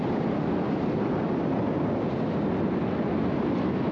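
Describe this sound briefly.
Breaking surf washing steadily onto the beach, with wind buffeting the microphone.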